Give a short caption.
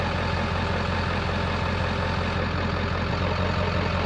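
A few scattered clicks and knocks.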